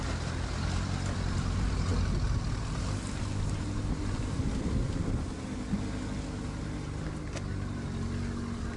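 An all-terrain vehicle's engine working hard as the vehicle is brought up out of a deep creek, under a loud rushing noise. The rushing cuts off about eight and a half seconds in while the engine keeps running.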